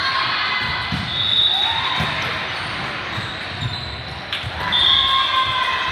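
Volleyball rally on a hardwood gym floor, echoing in a large hall: thuds of the ball and players' feet, and high squeals that are likely sneakers on the court, the longest around a second and about five seconds in. Voices are heard throughout.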